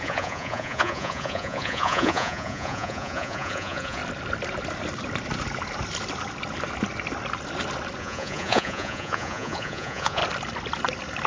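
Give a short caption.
Hands sloshing and scooping in shallow muddy water, pushing it through a fine mesh net: steady trickling and running water broken by frequent irregular splashes.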